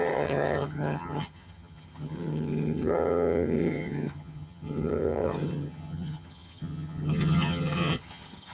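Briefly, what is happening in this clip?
Bear vocalising: a series of about six drawn-out, pitched calls with short pauses between them.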